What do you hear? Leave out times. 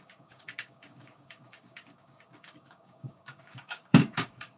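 Scattered light clicks and knocks of a T-handle screwdriver turning screws into the plastic housing of a Paslode IM350 nail gun, and of the gun and tools being handled.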